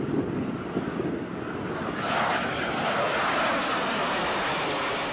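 Jet engines of two MiG-29 fighters, twin RD-33 turbofans each, passing low overhead. A rushing hiss grows louder and brighter about two seconds in, and its pitch falls as the jets go by.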